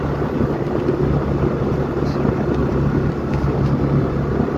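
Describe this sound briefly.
A vehicle engine running steadily while moving along a road, a low drone with road noise.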